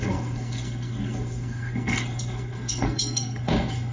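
Light clinks and knocks of glass bottles and dishes being handled on a buffet table, with one sharp, louder knock a little before the end, over a steady low hum.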